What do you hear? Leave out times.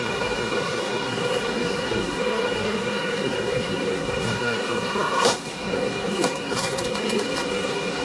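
Steady mechanical hum made of several fixed pitches, with a few faint clicks.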